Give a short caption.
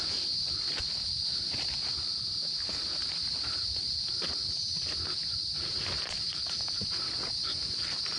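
Dense insect chorus, a steady high-pitched drone throughout, with irregular rustling and footsteps of a hiker pushing through thick, overgrown undergrowth.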